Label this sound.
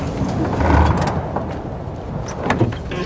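car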